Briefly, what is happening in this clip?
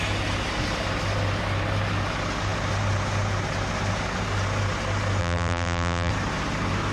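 Stationary diesel engine that powers a sawmill's band saw, running steadily with a low, even hum.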